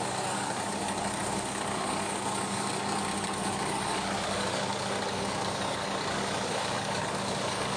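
A mini rice thresher with a double blower running steadily off its small engine while threshing paddy. A constant engine hum sits under an even noise from the threshing drum and fan, with no change in speed.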